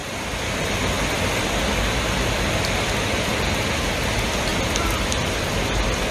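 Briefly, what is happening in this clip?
Steady rushing of floodwater and heavy rain, an even dense hiss.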